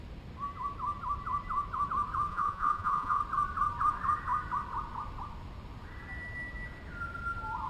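A bird singing a fast series of clear, repeated whistled notes, about five a second, for roughly five seconds, growing louder then fading. Long, steady whistled notes follow near the end.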